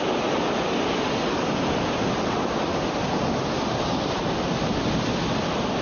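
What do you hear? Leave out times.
Storm seas: a steady rush of breaking waves and surf with wind, swelling now and then as waves break.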